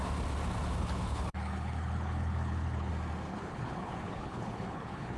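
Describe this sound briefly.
Steady engine and tyre noise inside a Pontiac G8's cabin, cruising at about 40 mph.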